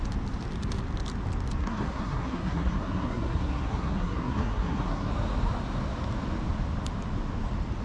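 Steady road-traffic rumble of a city street. A few light crinkles of a plastic bag being handled come at the start and once more about six and a half seconds in.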